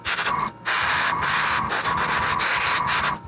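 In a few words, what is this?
airbrush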